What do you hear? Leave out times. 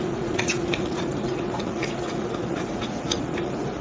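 Eating sounds: a metal fork scraping and clicking against a ceramic baking dish while scooping baked macaroni and cheese, with soft squishy mouth sounds of chewing.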